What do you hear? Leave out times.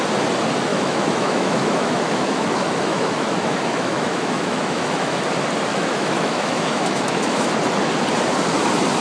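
Steady wash of ocean surf breaking on the shore.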